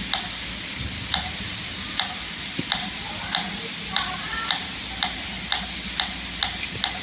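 Homemade Pi Polones pulse-induction metal detector ticking through its speaker: sharp, evenly shaped clicks that speed up from about one a second to two or three a second.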